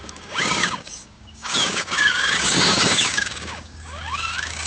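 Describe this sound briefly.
Traxxas Summit RC truck's brushed 775 electric motor and geartrain whining in short, repeated throttle bursts while crawling over rocks, the pitch rising and falling with each burst.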